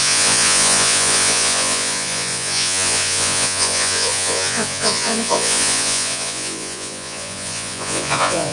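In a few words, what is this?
frying sizzle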